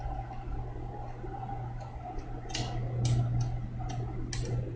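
Steady low hum with four light clicks in the second half, in two pairs about half a second apart.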